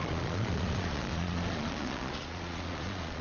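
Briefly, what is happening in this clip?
City street traffic with cars passing at low speed.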